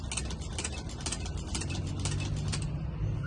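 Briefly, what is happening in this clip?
Shoe-patcher sewing machine stitching a sneaker upper.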